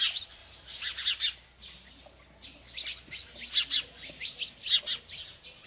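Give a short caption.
A flock of house sparrows chirping as they feed, many short chirps overlapping in quick, irregular succession.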